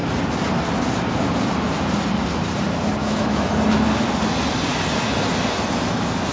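A damp cloth rubbed by hand back and forth over a painted aircraft engine cowling, buffing in polish with a steady scrubbing swish. A low steady hum runs underneath.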